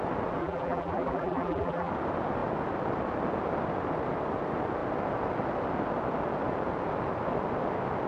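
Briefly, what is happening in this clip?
Steady soft white noise: an even, muffled hiss with the treble rolled off and no droplets, clicks or tones in it.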